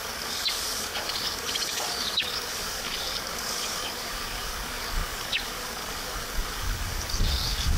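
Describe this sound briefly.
Outdoor wildlife-camera ambience.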